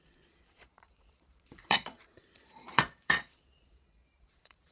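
Three sharp metallic clinks with a short ring from a metal hand tool handled at the lamp wiring: one about two seconds in, then two in quick succession about a second later.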